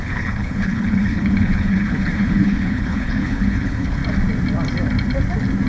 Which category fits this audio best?
Soundscapes > Nature